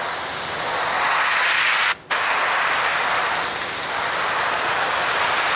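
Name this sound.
spray gun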